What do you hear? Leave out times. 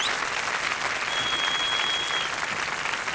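Large concert audience applauding in dense, steady clapping.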